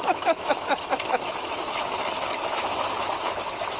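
Water splashing and churning steadily as a dense crowd of carp thrash at the surface, begging for food. A quick run of short falling calls sounds during the first second and a half.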